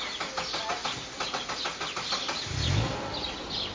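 Small birds chirping repeatedly, with a run of quick sharp clicks over the first half and a short dull thump about three seconds in.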